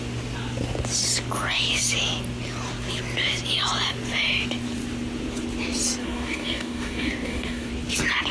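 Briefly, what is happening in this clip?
A boy whispering in short bursts over a steady low hum.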